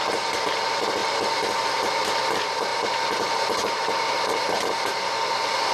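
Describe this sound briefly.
Wear-Ever Popcorn Pumper hot air popper running: a steady fan-motor hum with kernels popping in rapid, dense clicks.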